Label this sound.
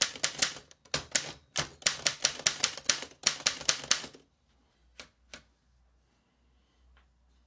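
typewriter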